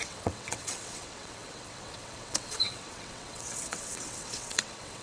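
A few short, sharp bird chip notes and ticks scattered over a quiet background, including one quick high descending chirp about two and a half seconds in.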